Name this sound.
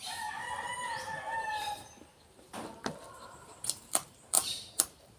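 rooster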